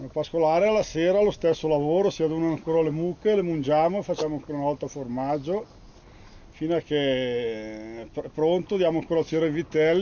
Valdidentro SO, Italia - shepherd presentation
Bormio, Province of Sondrio, Italy